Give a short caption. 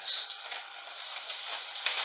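Clear black plastic mac rustling and crinkling as hands rub and gather the material.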